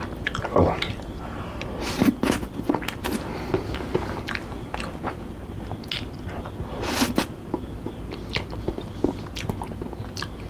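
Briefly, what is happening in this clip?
Close-miked biting and chewing of an Amul pistachio kulfi ice-cream bar: irregular short clicks and mouth sounds with quiet gaps between them.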